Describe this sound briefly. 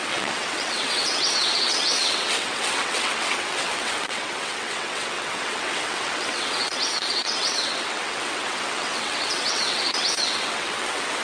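Steady outdoor background hiss.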